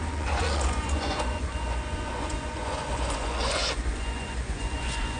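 Radio-controlled scale crawler van creeping over dirt and stones while towing a trailer: a steady high whine from its electric drive, with two stretches of tyres crunching over gravel, about half a second in and near four seconds. A low rumble lies under it all.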